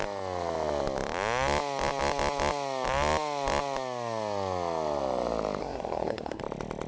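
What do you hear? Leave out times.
The two-stroke engine of a John Deere 30 chainsaw (a rebadged Echo CS-302) idles steadily.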